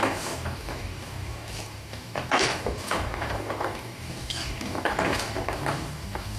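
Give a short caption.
Eating sounds: small clicks of gummy fruit snacks being scooped and raked across a tabletop, mouthfuls swallowed whole, and a drink from a cup.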